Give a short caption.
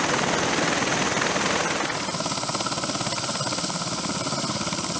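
V-22 Osprey tiltrotor running on the ground, a steady rush of rotor and engine noise with a fast, fine pulsing.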